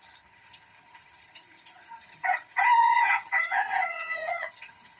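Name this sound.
rooster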